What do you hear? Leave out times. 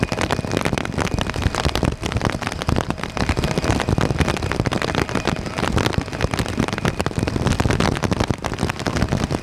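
Heavy rain pattering on a surface close to the microphone, a dense steady crackle. Underneath, the taxiing Boeing 777-300's jet engines give a faint steady whine.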